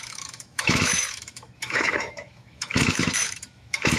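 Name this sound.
pull starter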